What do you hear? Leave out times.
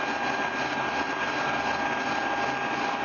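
A boring mill's spindle turning a milling cutter that takes a continuous cut across the face of a metal milling vise. It is a steady machining noise with a constant high whine that does not change.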